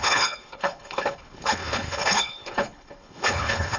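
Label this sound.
snowmobile engine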